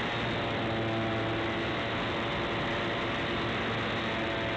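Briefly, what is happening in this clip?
A model aerobatic airplane's motor and propeller running in flight, heard through heavy wind rush on a wing-mounted camera's microphone. The whine's pitch sweeps up and down gently as the throttle changes.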